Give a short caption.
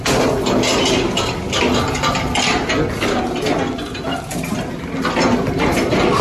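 Irregular clattering and knocking of a wheeled metal platform cart being moved across a concrete floor, with footsteps.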